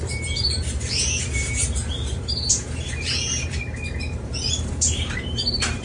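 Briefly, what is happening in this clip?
Canaries chirping with many short, high calls over a steady low hum.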